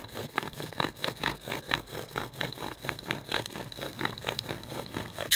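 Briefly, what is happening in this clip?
Bow drill in use.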